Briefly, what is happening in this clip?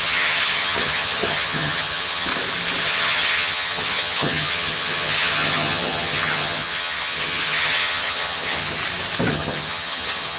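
Soaked white beans (black-eyed lobia) sizzling in oil and tomato masala in a non-stick wok as they are stir-fried, with the wooden spatula scraping and tapping against the pan now and then. The sizzle swells with each stir.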